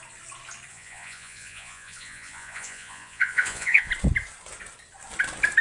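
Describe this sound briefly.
Yellow-vented bulbul (trucukan) singing in loud bursts of bright, fast notes.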